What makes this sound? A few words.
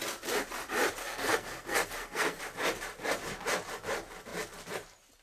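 handsaw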